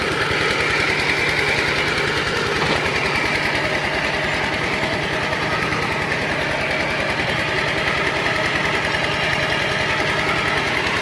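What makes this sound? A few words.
tractor engine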